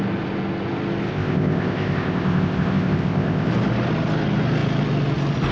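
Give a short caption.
Steady droning of military truck engines on the archive soundtrack, a low hum with a noisy rumble over it.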